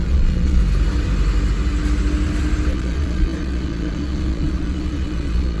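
MAN 16.240 bus's diesel engine and driveline running under way, heard inside the passenger cabin: a steady low rumble with a steady humming tone over it for much of the time.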